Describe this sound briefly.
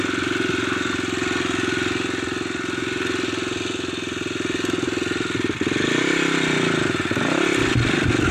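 Kawasaki dirt bike engine, heard from the rider's seat, revving up and down over and over on rough singletrack, with rattle and clatter from the bike.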